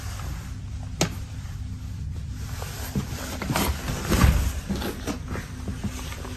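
Steady low rumble of a regional passenger train running, heard from inside the coach, with a constant hum under it. A sharp click comes about a second in, and a louder low thud about four seconds in.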